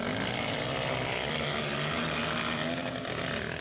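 Racing quad engines running hard, their pitch shifting up and down as the riders work the throttle.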